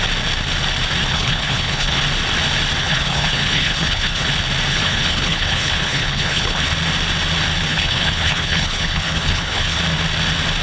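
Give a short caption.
Cessna 172SP's four-cylinder Lycoming engine and propeller running steadily at full takeoff power through the takeoff roll, lift-off and climb, heard from a camera mounted outside under the fuselage with heavy wind rush over it.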